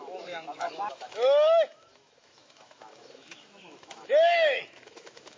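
Two loud, drawn-out shouts from men, each rising and falling in pitch and lasting about half a second, come about a second in and again near the end, over crowd chatter. They are pigeon handlers calling to the racing pigeons.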